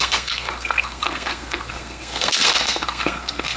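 Close-up eating sounds: small clicks and crackles of cooked crab shell being picked apart by hand, with one louder, noisier sound lasting about a third of a second a little after two and a half seconds in.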